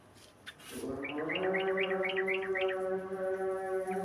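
A domestic pigeon calling, starting about a second in: one long steady note with quick chirps repeating over it about five times a second.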